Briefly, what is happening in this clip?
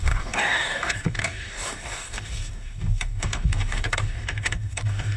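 Handling noise from an e-bike with a chainsaw mounted on it, stood on dry leaf litter: scattered rustles and light clicks over a low, uneven rumble.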